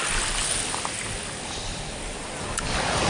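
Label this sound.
waves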